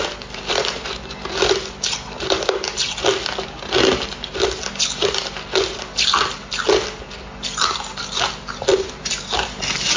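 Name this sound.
ice chewing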